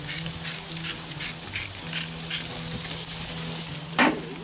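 Steaks sizzling on a portable grill, a steady crackle with small pops. About three and a half seconds in there is a single sharp metal clank as the grill lid is shut.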